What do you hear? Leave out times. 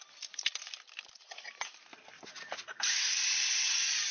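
Hand-held Worx angle grinder's disc cutting into a steel lawn mower blade clamped in a bench vise.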